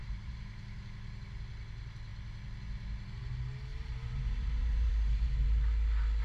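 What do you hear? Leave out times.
Concrete pump truck's diesel engine running steadily.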